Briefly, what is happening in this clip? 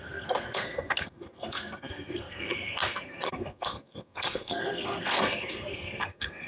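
Close-up eating sounds of someone chewing fish and picking through its bones with the fingers.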